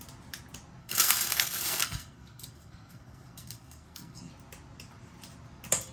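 Oreo cookies being broken up by hand over a mixing bowl: small crisp snaps, and a longer crunch about half a second in.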